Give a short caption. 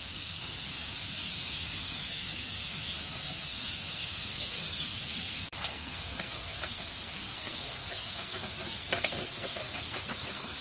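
Rural outdoor ambience.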